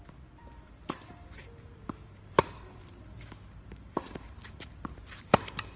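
Tennis rally on a hard court: rackets striking the ball and the ball bouncing, a string of sharp knocks about a second apart, the loudest about two seconds in and again near the end.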